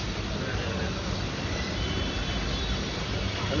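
Steady low rumble of vehicle and street noise, with people's voices starting near the end.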